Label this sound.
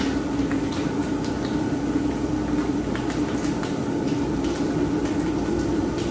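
frying pan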